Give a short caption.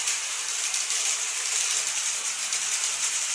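N-gauge model electric trains running on the layout's track: a steady, dense clatter of small wheels over rail joints with a faint motor whine.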